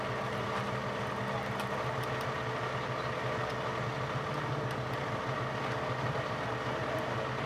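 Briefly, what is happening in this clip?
A vehicle engine idling steadily with a constant hum.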